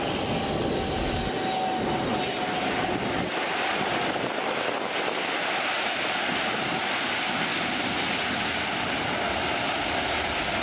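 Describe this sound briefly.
Boeing 747-8 freighter landing.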